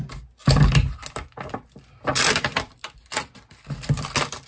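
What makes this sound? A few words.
knife chopping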